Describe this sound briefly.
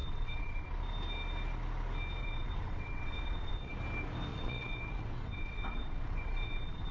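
Bitrem truck reversing.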